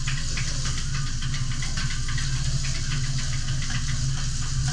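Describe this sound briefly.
Kobe beef steak sizzling on a teppanyaki griddle, a steady hiss with many small pops, over a steady low hum.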